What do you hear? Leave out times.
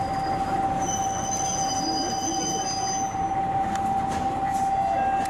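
Diesel railcar heard from inside the cabin, under way: the engine pulls with steady rail noise.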